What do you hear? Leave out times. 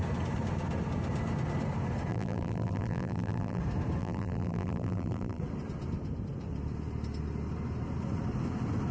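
Cat D6T LGP crawler dozer's diesel engine running as the machine moves out of sight.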